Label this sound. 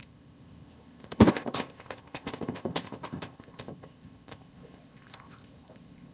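rowboat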